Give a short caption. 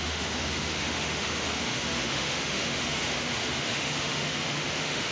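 Passenger train coaches rolling past a station platform as the train pulls in: a steady rumble and hiss of wheels and bogies.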